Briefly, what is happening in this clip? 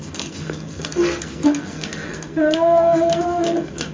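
A woman's nervous whimper: a short whine.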